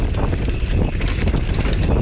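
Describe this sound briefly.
Mountain bike riding fast down a dirt and gravel forest trail: wind rushing over the camera microphone and tyres rolling over dirt and stones, with frequent short knocks and rattles from the bike over bumps.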